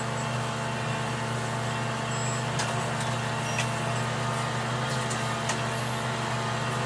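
Steady electrical hum of endoscopy equipment running, with a few faint ticks. A voice starts near the end.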